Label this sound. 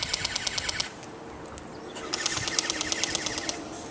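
airsoft gun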